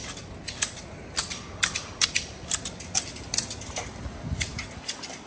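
Hand hedge shears snipping a shrub over and over in sharp, uneven clicks, about two to three a second. There is a low thump a little past the middle.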